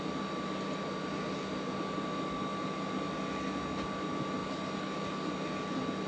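Steady machine drone with a constant high whine above it.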